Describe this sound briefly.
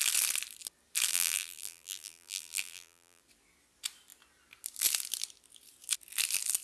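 Gold-painted dried clay shapes being squeezed and cracked between the fingers.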